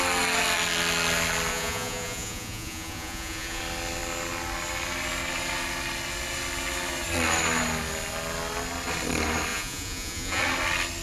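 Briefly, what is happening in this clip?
Align T-Rex 550 RC helicopter flying 3D aerobatics, its rotor blades and drivetrain whining, with the pitch sweeping up and down again and again as it swoops past and changes collective.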